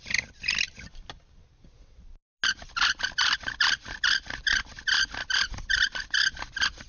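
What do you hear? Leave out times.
Hazel bow drill in use: the spindle grinds and squeaks in the hearth board with each quick back-and-forth stroke of the bow.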